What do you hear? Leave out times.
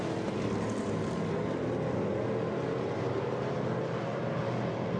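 Hobby stock dirt-track race cars running at racing speed, their engines rising and falling in pitch again and again as they circle the oval.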